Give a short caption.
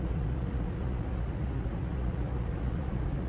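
Jet airliner cabin noise in flight: a steady low rumble of engines and rushing air, with a faint steady hum over it.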